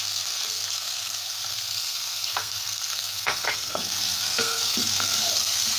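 Chopped onion and cumin seeds frying in hot oil in a metal kadhai, a steady sizzle. From about halfway a spatula stirs them, knocking and scraping against the pan, with a few short metallic rings.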